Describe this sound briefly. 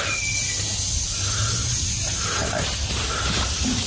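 Mamod live-steam model traction engine running on a static test, unloaded with its driving band off the flywheel: a soft, steady steam hiss.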